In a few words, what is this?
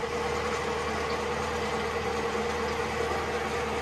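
tractor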